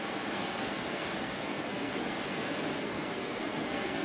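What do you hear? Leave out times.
Electric fan running: a steady, even noise of moving air with no rhythm or pitch.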